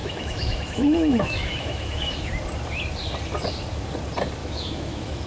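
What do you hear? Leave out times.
Songbirds chirping in short falling calls.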